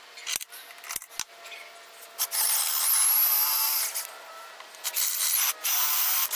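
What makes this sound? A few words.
cordless drill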